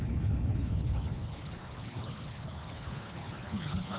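Night outdoor ambience: a low rumble of surf, loudest in the first second, with a steady high-pitched insect call that starts about a second in and holds.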